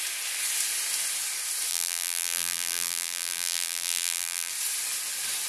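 Lemon slices sizzling in caramelized brown sugar in a hot frying pan, a steady hiss, as they are turned over one by one.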